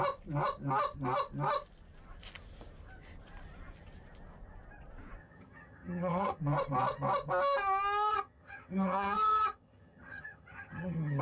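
Canada goose honking. Quick runs of short honks, about three a second, come at the start and again past the middle. Two longer, wavering honks follow the second run, and another run of honks begins near the end.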